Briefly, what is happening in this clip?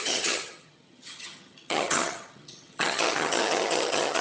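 Steel door hinge pin being driven back down through the hinge knuckles with a metal tool, metal striking metal.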